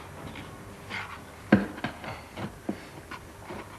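Fingers brushing and tapping over a stack of rough, grainy boards: a string of short scrapes and knocks, the sharpest just under two seconds in.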